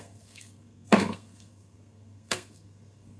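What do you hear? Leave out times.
A utensil knocking and scraping against a tray while scooping mashed food from it: about five short, uneven knocks.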